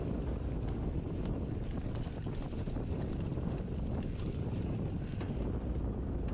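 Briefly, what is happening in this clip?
Wind buffeting a GoPro microphone while a Kona Honzo hardtail mountain bike is ridden over rough singletrack, with frequent small clicks and rattles from the bike and trail all through.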